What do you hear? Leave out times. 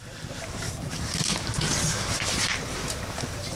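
Small sticks of wood snapped by hand.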